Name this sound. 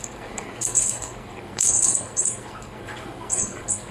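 chirps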